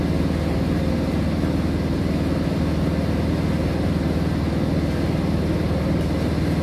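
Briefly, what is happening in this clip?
Steady, loud machinery hum of a water-treatment plant's filter room, droning evenly with no change.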